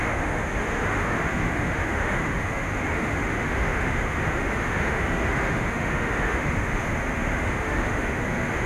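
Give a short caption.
Rushing airflow over an onboard camera on a Bixler 2 RC foam plane in flight, together with the whine of its brushless electric motor and propeller.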